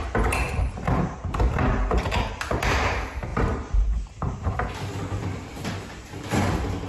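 Irregular knocks and clicks from handling a prehung interior door: the wooden slab and frame bumping as they are moved, and metal staples being pried out of the frame with pliers. The loudest knock comes about two and a half seconds in.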